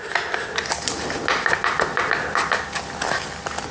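Jorgensen E-Z Hold one-handed bar clamp being tightened by pumping its trigger onto a wooden block: a few faint clicks, then a quick run of sharp ratcheting clicks, about five a second, in the middle.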